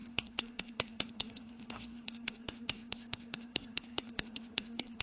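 Rapid, even clicking, about five clicks a second, over a steady low hum.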